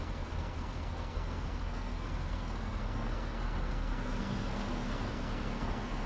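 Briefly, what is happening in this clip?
Bus engine running with road noise, heard from inside the driver's cab as the bus moves slowly in heavy traffic: a steady low drone.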